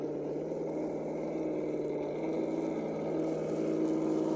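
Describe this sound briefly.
Electric motor and gear drivetrain of an Axial Defender scale RC crawler whining as it drives. The pitch holds.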